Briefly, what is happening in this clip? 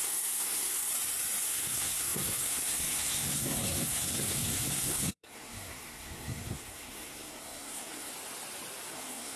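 Small waterfall splashing down a rock face close by: a steady rush of falling water.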